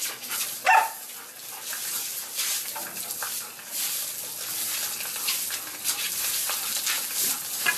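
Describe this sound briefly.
Old English Sheepdog barking as it plays in a water spray.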